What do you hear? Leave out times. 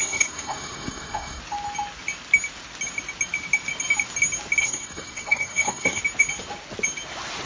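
Small bells on grazing goats clinking irregularly in short clusters as the animals move.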